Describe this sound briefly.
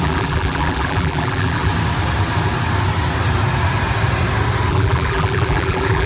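Commercial gas-fired water heaters running in a boiler room: a loud, steady mechanical hum with a deep, unchanging drone underneath.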